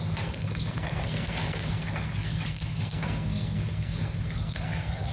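A cat licking and chewing bread, making small wet smacking clicks about two to three times a second over a steady low hum.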